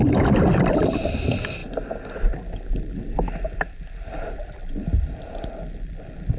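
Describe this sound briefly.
A diver breathing through a scuba regulator underwater.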